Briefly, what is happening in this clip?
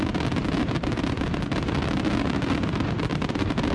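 Aerial fireworks shells bursting in a dense barrage, so fast that the reports merge into a continuous rumbling roar: the display's closing barrage.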